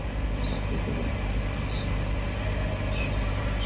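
Steady low rumble of a large prayer hall full of standing worshippers, with a few faint high chirps through it.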